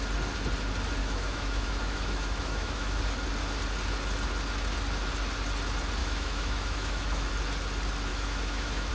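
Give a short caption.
TGV Lyria Euroduplex electric high-speed train pulling away from the platform.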